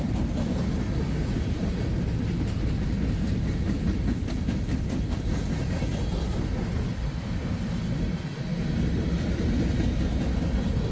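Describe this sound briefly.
Norfolk Southern manifest freight train rolling past, a steady noise of wheels on the rails.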